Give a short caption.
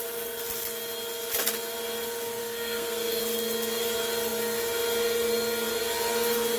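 Bissell PowerForce Compact upright vacuum cleaner running steadily with a constant motor hum while sucking wood-shaving debris off carpet, with crunching and crackling as the debris goes up the nozzle.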